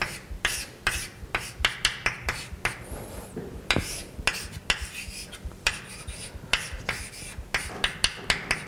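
Chalk writing on a blackboard: quick, irregular taps, several a second, mixed with short scratching strokes as formulas are written.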